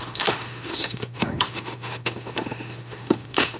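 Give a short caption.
Cardboard and plastic doll-box packaging being handled and worked open by hand: rustling and crinkling, with a handful of sharp clicks and taps scattered through.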